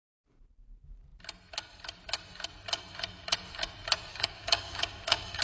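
Clock ticking fast and evenly, about three ticks a second. It starts about a second in and grows slowly louder.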